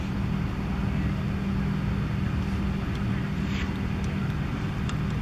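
Steady low mechanical hum with an even drone, like a running engine, and no ball-on-bat strike.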